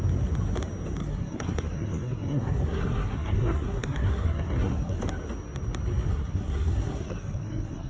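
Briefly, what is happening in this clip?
New York City subway train running along the track, heard from inside the front car: a steady, loud low rumble with irregular sharp clicks of the wheels over the rails.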